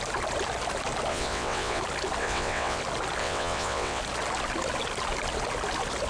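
Steady trickling of running water, an even hiss full of fine ticks that holds level throughout.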